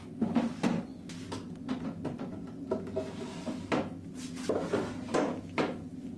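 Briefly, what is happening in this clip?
Wooden drawers being fitted onto metal drawer slides and pushed in: irregular knocks and clunks with short sliding rattles, over a steady low hum.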